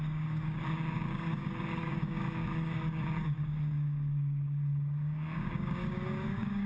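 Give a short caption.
Suzuki Hayabusa's inline-four engine heard from a bike-mounted camera while riding, with wind rushing over the microphone.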